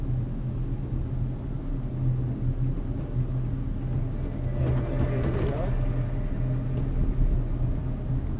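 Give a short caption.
Bicycle riding along a city street: a steady low rumble of tyres and road vibration through the bike-mounted camera, with wind noise on the microphone and a few knocks from bumps in the road.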